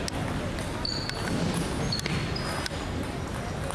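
Table tennis balls clicking, a handful of sharp, irregular clicks from bounces on tables and bats, with a few short high squeaks, over a steady babble of voices echoing in a large sports hall.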